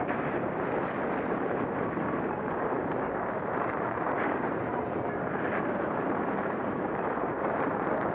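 Steady scraping rush of a rider sliding down groomed snow, mixed with wind buffeting the microphone.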